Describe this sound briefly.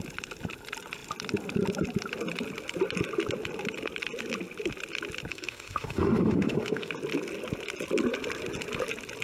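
Underwater sound recorded by a camera held below the surface.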